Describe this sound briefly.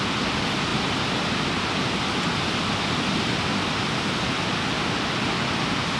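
Steady, even rush of water pouring through the gates of a river dam.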